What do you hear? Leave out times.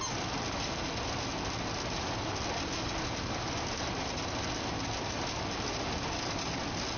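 Short high squeaks as a chocolate Labrador puppy chews a tennis ball.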